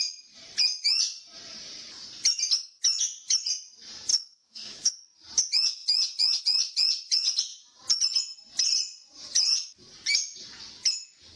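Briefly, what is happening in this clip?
Lovebird calling in high, shrill notes. It gives a dense unbroken chattering trill.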